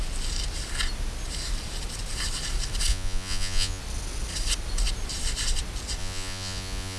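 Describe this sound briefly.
Gloved hands rubbing and scraping sandy soil off a dug-up, corroded, threaded metal relic: an irregular run of dry scratchy rubbing with small clicks.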